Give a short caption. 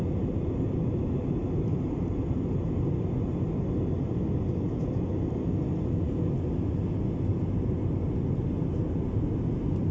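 Steady roar of a jet airliner's engines and rushing air as heard in the cabin over the wing in flight.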